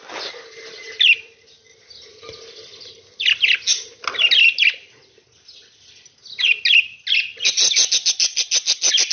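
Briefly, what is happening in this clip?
Small caged parrots chirping: a string of short, sharp, high calls.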